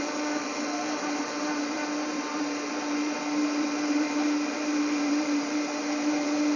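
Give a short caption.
New Hermes Vanguard 4000 engraving machine running a job, engraving anodized aluminum with a spinning diamond drag bit. Its motors give a steady hum that swells and dips slightly as the head moves.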